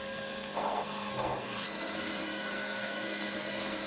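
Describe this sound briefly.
1999 Star SA-12 CNC Swiss-type lathe with a spindle running at 2000 rpm, making a steady machine hum and whine.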